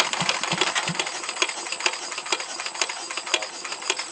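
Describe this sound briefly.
Old single-cylinder diesel engine, just spun up by a belt from an electric motor, running with a rapid mechanical clatter.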